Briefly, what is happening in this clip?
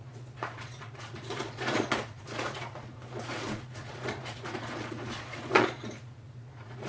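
Irregular clicks, taps and rustling from handling watercolor painting supplies (brush, paints, palette) on a work table.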